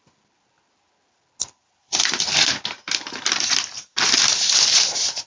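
Pages of a glossy paper leaflet being handled and turned: one sharp tap about one and a half seconds in, then three stretches of paper rustle of about a second each.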